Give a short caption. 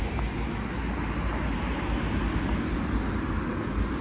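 Street ambience of road traffic: a steady background of vehicles, with cars passing close several times, each swelling and fading with a low rumble.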